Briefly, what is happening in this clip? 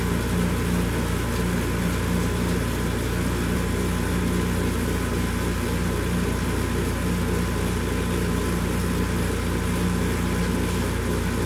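Steady hum of workshop machinery running, a constant low drone with a faint high whine above it.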